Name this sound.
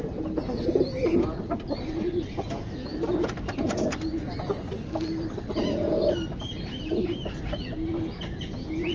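pigeon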